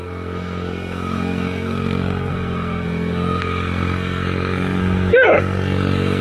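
Small mini-bike engine running steadily as it circles, with one brief, loud, sharply falling squeal about two-thirds of the way through.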